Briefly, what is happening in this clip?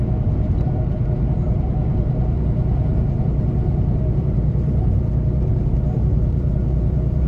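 Steady drone of a semi truck's engine and tyres inside the cab, cruising at highway speed with a low, even rumble.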